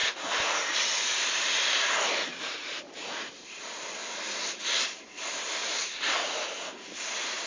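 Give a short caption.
Double-action airbrush hissing as it sprays paint over a fine-mesh stencil, the air switching on and off in repeated bursts.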